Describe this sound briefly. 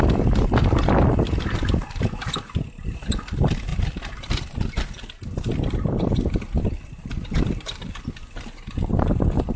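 Wind buffeting the microphone and knobby bike tyres rolling over a dirt, leaf-strewn trail during a fast downhill ride, with rapid knocks and rattles from the bike over bumps.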